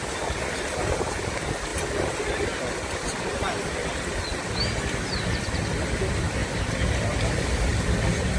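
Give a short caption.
Wind buffeting the microphone in uneven gusts, over an indistinct murmur of distant voices.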